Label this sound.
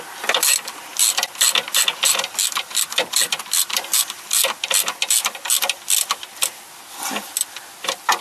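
ratchet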